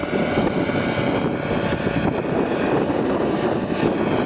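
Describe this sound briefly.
Radio-controlled model helicopter in flight: its motor and rotors give a steady whine that rises and falls a little in pitch as it manoeuvres, with strong wind rumbling over the microphone.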